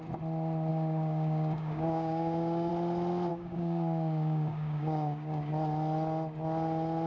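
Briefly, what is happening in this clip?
Mini race car's engine heard from inside the cabin under hard acceleration on track. Its pitch climbs through the gears.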